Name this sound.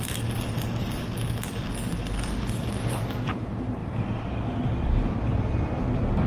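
welding arc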